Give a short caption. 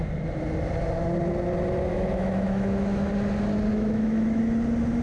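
Motorcycle engine pulling uphill on a winding road. Its note rises and falls with the throttle and drops suddenly a few times at gear changes, over a steady rush of riding noise.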